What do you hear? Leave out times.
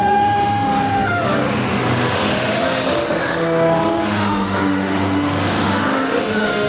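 A stream of motorcycles riding past, several engines overlapping, their pitch rising and falling as each one goes by.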